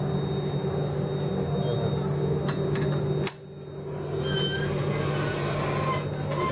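Running noise of a moving Shatabdi Express coach heard from inside its vestibule: wheels on the rails under a steady hum. A few clicks come from the toilet door being handled about two and a half seconds in, and the noise drops sharply just after and builds back within about a second.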